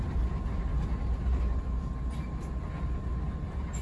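Cabin noise of an intercity bus under way: a steady deep engine and road rumble, with a thin steady whine above it and a few light clicks.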